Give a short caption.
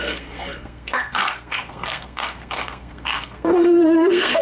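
A child biting into and chewing a raw jalapeño pepper, a quick series of sharp crunches.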